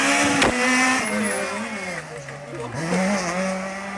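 Škoda Fabia S2000 rally car's engine at high revs as it slides past at stage speed, its pitch rising and wavering, with a sharp crack under a second in and a drop and climb again at a gear change about three seconds in.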